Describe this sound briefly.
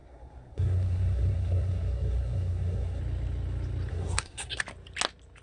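A car's tyre rolls slowly over small plastic toys and containers on concrete, crushing them. A low steady rumble from the car runs under sharp cracks and crunches as the plastic breaks.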